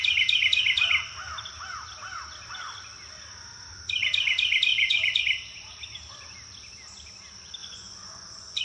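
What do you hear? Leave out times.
Morning birdsong.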